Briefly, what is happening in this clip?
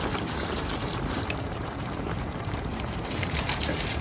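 Tomato-and-sardine sauce simmering and sizzling in a pan while handfuls of shredded cabbage are dropped onto it.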